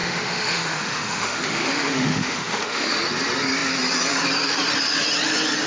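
Electric 1/8-scale off-road RC buggies racing, their motors whining up and down in pitch as they accelerate and brake, settling into a steadier whine in the second half.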